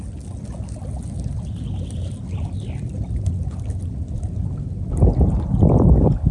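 Wind buffeting the microphone: a steady low rumble that swells into louder, uneven gusts about four and a half seconds in.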